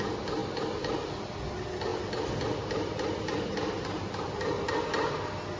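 HJF240t injection molding machine running: a steady machine hum with many light, irregular clicks on top.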